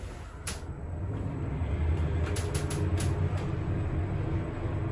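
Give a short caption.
Schindler 3300 machine-room-less traction lift car travelling down the shaft.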